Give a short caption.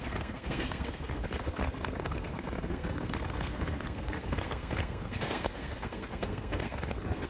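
Express passenger train running at high speed, heard from an open window: steady wheel-on-rail clatter and rumble of the coaches, with wind buffeting the microphone.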